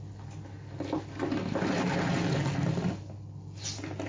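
Soapy sponge squeezed out over a sink of sudsy water: a few wet squelches, then water and suds streaming and splashing back into the basin for over a second, loudest about two seconds in.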